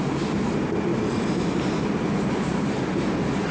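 Marker writing on a whiteboard, faint strokes over a steady low room hum, with one short knock about half a second in.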